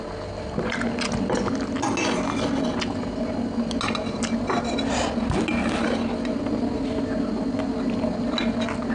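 Chopsticks tapping and scraping against a stainless-steel rice bowl: scattered light clicks over a steady low hum.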